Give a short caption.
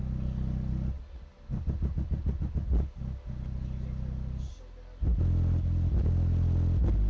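Audio Legion JAV1X10D2 10-inch subwoofer playing deep bass notes, driven hard at about 490 watts into 1.6 ohms, with the cone moving visibly far. The bass is loud and sustained.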